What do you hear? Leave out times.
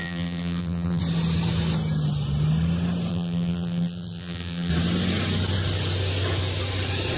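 Compressed-air cup spray gun hissing steadily as it sprays coating onto a brake-drum casting mould.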